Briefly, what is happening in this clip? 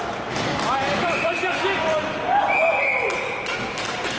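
Indistinct voices of players echoing around an indoor ball hockey rink, with scattered sharp knocks of sticks and ball on the sport-tile floor and boards, and a few short high squeaks.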